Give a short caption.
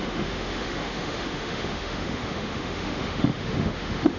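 Steady rushing noise of wind buffeting the microphone and sea water washing around the boat, gusting up and down.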